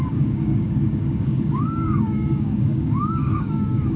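Steady low rumble inside the cabin of a Boeing 777-300ER on approach, the GE90 engines and the airflow heard from a window seat by the wing. Faint rising-and-falling tones sound over it three times.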